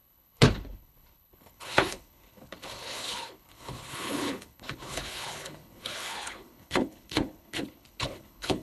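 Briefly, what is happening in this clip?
Kitchen knife chopping carrots and pickled radish on a plastic cutting board: sharp knocks of the blade on the board, with a few longer scraping sounds.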